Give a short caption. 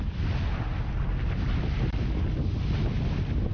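Wind buffeting the microphone, with water rushing and splashing past a small boat under way on choppy sea.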